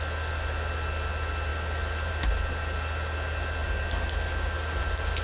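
A few sharp computer mouse and keyboard clicks: one with a dull thump about two seconds in, then a cluster of quick clicks a second or so later. They sit over a steady low hum and hiss.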